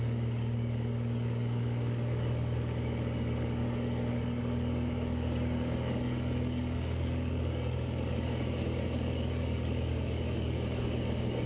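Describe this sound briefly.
Piston engine of a propeller-driven light aircraft running steadily in flight, heard inside the cockpit as a constant low drone.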